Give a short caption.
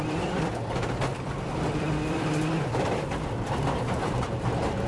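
Rally car engine heard from inside the cabin, revving up and dropping back over and over through gear changes and corners, over a steady rush of gravel and road noise.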